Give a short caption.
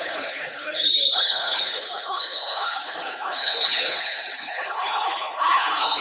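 Wrestling tournament hall with a din of voices from coaches and spectators.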